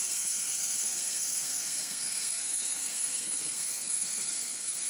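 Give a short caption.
Turbine helicopters running close by: a steady high turbine whine over the rotor noise.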